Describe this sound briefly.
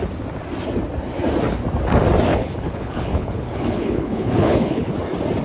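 Double-stack intermodal freight train rolling past close by: steel wheels clicking over the rail joints again and again, with wind buffeting the microphone.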